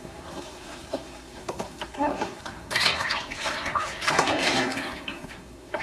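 Hand pump of a filter press being worked, drawing maple syrup through a hose, with liquid gurgling and two louder spells of liquid noise about three and four and a half seconds in.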